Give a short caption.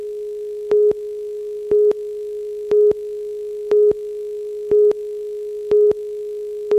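Videotape countdown leader tone.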